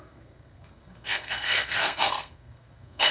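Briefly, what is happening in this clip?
Leather being drawn through a wooden hand strap cutter, its blade slicing a half-inch strap: a series of short rasping rubs.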